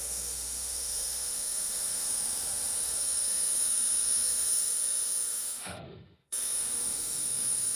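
Angle grinder with an abrasive wheel on metal: a steady high grinding hiss over a low hum, starting abruptly. About six seconds in, a falling swoop drops in pitch, the sound cuts out for a moment, then the grinding starts again.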